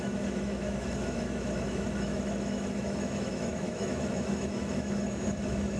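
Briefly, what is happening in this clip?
Jet airliner's engines at taxi power, heard inside the cabin as a steady hum with a faint high whine.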